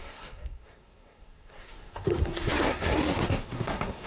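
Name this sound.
cardboard box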